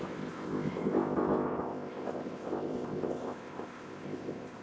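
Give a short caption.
Wind buffeting the microphone, rising and falling in gusts.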